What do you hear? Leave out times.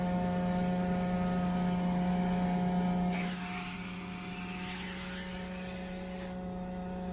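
Truckmount carpet-cleaning unit running steadily through an upholstery extraction tool as it passes over a couch cushion: a loud, even machine hum that slowly swells.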